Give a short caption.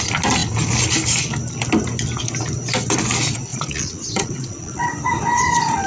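A metal ladle stirring thick mung bean soup in a stainless-steel pot, with scattered clinks and scrapes against the pot, while chickens crow and cluck in the background. Later the soup bubbles at a boil with an even hiss.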